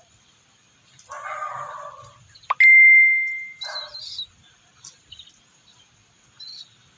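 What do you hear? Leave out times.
Caged pet bird making a few short chirps and falling whistled notes, with bits of shuffling in the cage.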